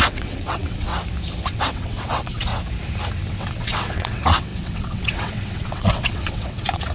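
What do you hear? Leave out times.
Pigs eating at close range.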